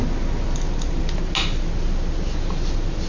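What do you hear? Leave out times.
Small clicks and knocks from a hex driver turning screws out of a drone frame held in the hand.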